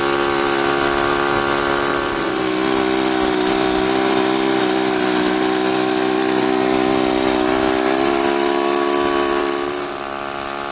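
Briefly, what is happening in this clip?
Loudspeaker sound module on a large electric RC Albatros D.Va biplane, playing a steady drone of several held tones.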